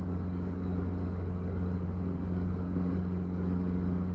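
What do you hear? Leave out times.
Diamond DA40's engine and propeller heard from inside the cockpit, running at low power.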